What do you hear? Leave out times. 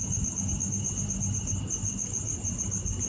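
Steady, high-pitched chorus of crickets trilling without a break.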